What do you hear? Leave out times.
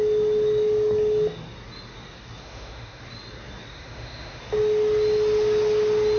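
Telephone ringback tone of an outgoing call that goes unanswered.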